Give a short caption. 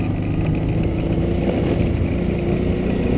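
Honda Transalp's V-twin engine running steadily.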